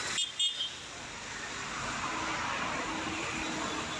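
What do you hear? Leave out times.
Street traffic noise outside.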